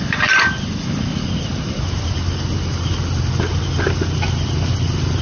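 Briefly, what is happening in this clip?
Night-time ambience of insects and frogs with a steady high insect tone, broken by a few sharp metallic clinks of aluminium mess tins and cookware being handled.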